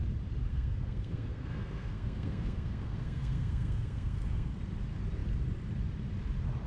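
Honda motorcycle riding along at road speed: the engine running under a steady low rumble of wind on the microphone.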